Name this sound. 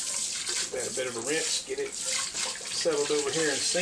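pots and pans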